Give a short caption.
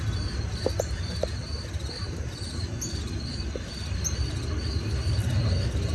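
Outdoor ambience: an insect chirping in a faint, evenly repeating high pulse over a steady low rumble, with a few short high chirps scattered through.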